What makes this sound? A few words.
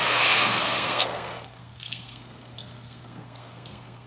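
garden hose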